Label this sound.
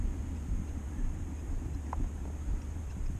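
RC truck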